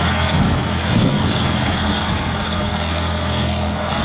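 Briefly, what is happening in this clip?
Case farm tractor engine running steadily with a low hum as it pulls a rotary mower through tall grass and brush.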